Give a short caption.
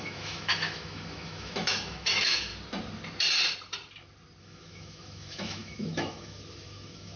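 Wooden spoon knocking and scraping against a small bowl and a stainless steel pot as garlic is scraped in and diced chicken and onion are stirred, over a soft sizzle.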